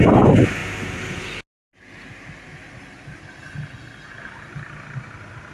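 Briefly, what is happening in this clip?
Vehicles driving past one at a time on a wet road, each with engine and tyre noise that swells and fades.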